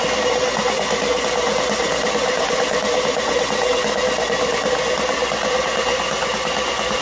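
KitchenAid Professional 5 stand mixer running steadily at a raised speed, its flat beater churning thick rice-flour batter in the steel bowl: a constant motor hum with rapid light ticking.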